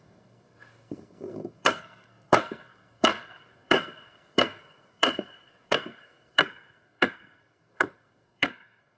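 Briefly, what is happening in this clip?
Hammer nailing an oak pallet-wood trim board onto a cabin wall.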